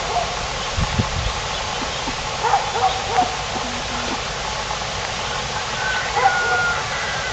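Juvenile hawk calling in three short bouts of thin, wavering cries, a young bird's attempt at the adult hawk scream that sounds sad. The loudest bout comes about six and a half seconds in.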